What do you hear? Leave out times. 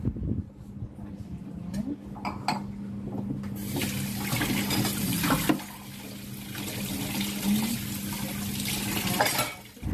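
Washing up at a kitchen sink.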